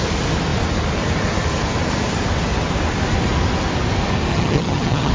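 Steady rushing noise of a rainy city street, wet-road traffic and rain hiss, with wind buffeting the microphone.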